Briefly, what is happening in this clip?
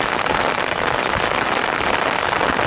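Heavy rain pouring down steadily, a dense patter of drops.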